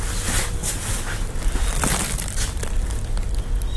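Footsteps and rustling handling noise with scattered small clicks, over a steady low rumble.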